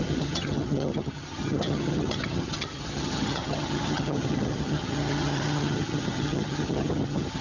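A metal ladle scraping and clanking in a wok as crab curry is stir-fried over a charcoal stove, with sizzling. Under it runs the steady hum and rush of the small electric blower that fans the coals.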